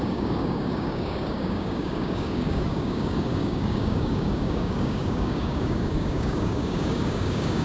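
Ocean surf washing steadily over a rocky reef shore, with wind rumbling on the microphone.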